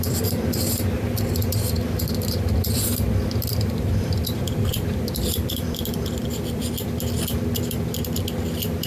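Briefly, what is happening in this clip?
Kitchen cooking sounds played at double speed: a rapid, irregular run of small clicks, taps and scrapes of utensils against cookware over a steady low hum.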